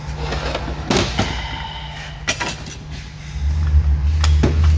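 Metal knocks as a bare aluminium automatic transmission case and its parts are handled on a workbench: one sharp clank about a second in, then a few lighter knocks. A steady low hum starts about two-thirds of the way through.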